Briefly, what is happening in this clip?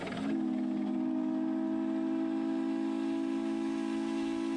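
Steam whistle on Shay No. 4, a geared steam locomotive, sounding several notes at once.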